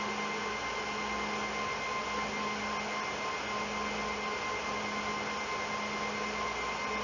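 Steady whirring hiss with a constant low hum underneath, unchanging throughout: fan-like background noise in the room.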